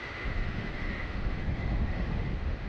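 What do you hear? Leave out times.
Boeing 737-800's CFM56-7B jet engines spooling up to takeoff thrust.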